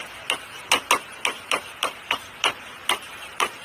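A pen tapping against a writing board as words are handwritten: about a dozen sharp clicks at uneven intervals, a few per second.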